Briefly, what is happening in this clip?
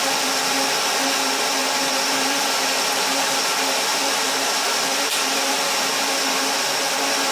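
High-powered countertop blender running at full speed, blending spinach, bananas and coconut milk into a smoothie.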